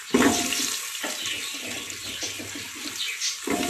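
Carrot pieces dropped by hand into hot ghee in an aluminium pressure cooker: a sudden sizzling hiss starts about a third of a second in, with a scatter of small knocks as pieces land, and another burst of hiss near the end.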